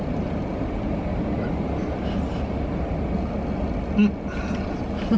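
Steady low rumble of a parked car's idling engine, heard inside the cabin, with a short knock about three and a half seconds in and a couple of faint taps after it.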